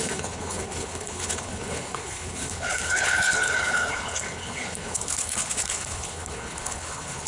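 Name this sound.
rooster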